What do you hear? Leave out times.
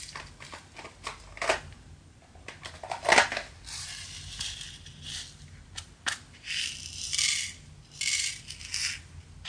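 Diamond-painting drills and their plastic containers being handled. First a few light, sparse clicks as drills are pressed onto the canvas with the applicator pen.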